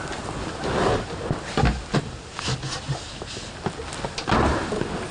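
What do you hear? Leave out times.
Knocks and scuffs of people climbing through a hinged wooden floor hatch.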